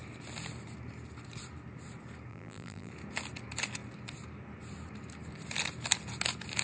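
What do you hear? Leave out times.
3x3 Rubik's cube being twisted by hand.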